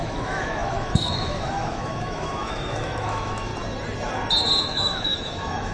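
Referee's whistle blasts over hall-wide crowd chatter at a wrestling tournament. A thump and a short whistle come about a second in, then a louder, longer whistle with a few pulses around four and a half seconds in.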